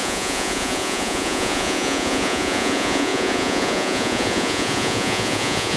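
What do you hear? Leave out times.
EF81 electric locomotive hauling a container freight train through a station without stopping: a steady rushing rail noise that builds as the train approaches.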